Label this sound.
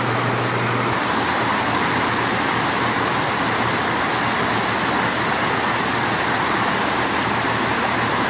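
fountain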